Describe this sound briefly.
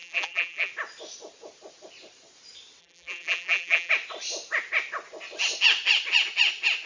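Rufous-legged owls calling in fast runs of stuttering, pitched notes.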